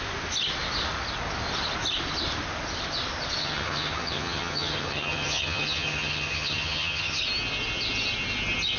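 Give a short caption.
Birds chirping repeatedly throughout, while a Club Car 48-volt electric stretch golf cart drives up.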